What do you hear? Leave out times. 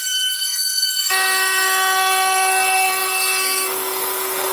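The 2.2 kW spindle of a Woodpecker DP1212 CNC router runs at high speed while a fine engraving bit cuts brass, giving a steady, high-pitched whine made of several tones.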